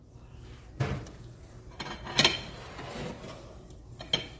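A plate and kitchen utensils being handled, giving a few separate knocks and clinks: one about a second in, the loudest about halfway through, and a couple more near the end.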